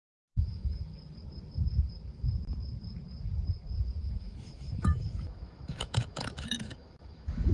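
Insects chirping steadily in a high pulsing tone over a low rumble of wind on the microphone, starting about half a second in. About five seconds in comes one sharp click, then a quick run of clicks as the screw cap of a pastis bottle is twisted open and its seal breaks.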